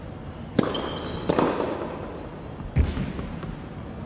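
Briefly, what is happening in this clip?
Tennis balls struck by rackets and bouncing on an indoor hard court during a practice rally.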